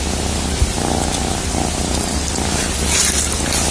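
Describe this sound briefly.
A young tabby-and-white domestic cat purring steadily while it is stroked under the chin.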